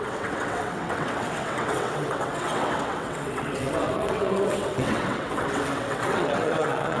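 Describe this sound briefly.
Table tennis ball clicking off rackets and the table in short rallies, with indistinct voices in a large hall.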